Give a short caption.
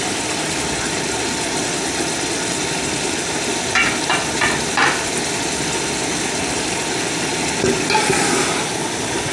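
Steel spoon stirring diced carrots and peas in a metal degchi, scraping through the vegetables and knocking against the pot's sides, over a steady background hum.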